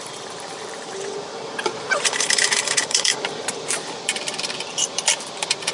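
Light handling noises on a lawnmower: a quiet stretch, then a run of small clicks and taps as parts are handled, the loudest a little after three seconds in.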